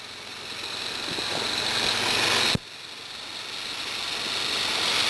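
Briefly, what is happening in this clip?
Quad bike engine running while being ridden along a dirt track, heard from the rider's seat as a steady noisy drone.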